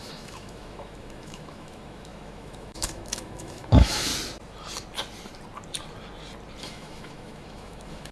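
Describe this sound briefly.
A person chewing and gnawing a braised pig's trotter, with small wet clicks and crunches throughout.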